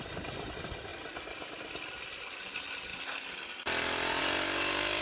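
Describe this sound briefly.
Small motorized bicycle engine running while riding, with wind noise.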